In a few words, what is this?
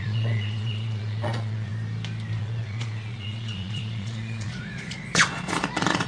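muzzle brake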